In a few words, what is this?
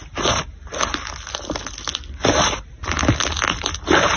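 slime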